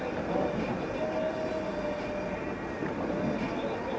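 Steady road and engine noise heard from inside a car driving on a snow-packed street, with faint wavering tones over it.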